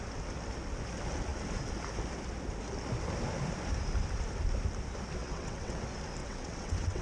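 Small waves washing and splashing against shoreline rocks, with wind buffeting the microphone.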